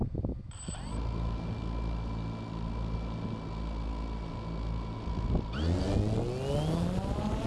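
DJI Phantom 2 quadcopter's electric motors starting about half a second in and spinning steadily at idle with a whine, then spooling up, rising in pitch and getting louder, near the end as it is throttled up for takeoff. A few light knocks come before the motors start.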